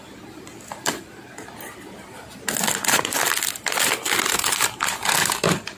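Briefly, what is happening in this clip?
Plastic LEGO Minifigures blind bag being cut open with scissors and handled.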